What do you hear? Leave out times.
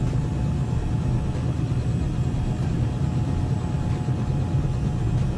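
Light tour helicopter running at idle on the ground, a steady engine-and-rotor drone with a fast even flutter.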